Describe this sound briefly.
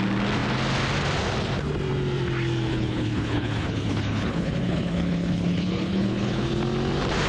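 Yamaha R1 inline-four engine under way, its note rising and falling again and again as the bike accelerates and slows.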